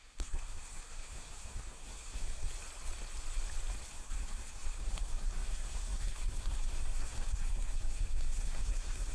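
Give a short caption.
Bratwurst sizzling in a lidded pot on a Trangia-type spirit stove, a steady frying hiss.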